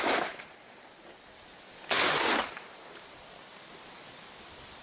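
Two shotgun shots about two seconds apart, each a sharp report that dies away within about half a second.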